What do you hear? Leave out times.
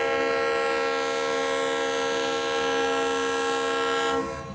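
Diesel freight locomotive's multi-note air horn.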